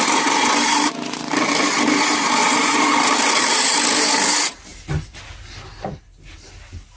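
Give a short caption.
Turning gouge cutting a spinning, partly rotten wood blank on a wood lathe: a loud scraping, rushing cutting noise that comes in passes.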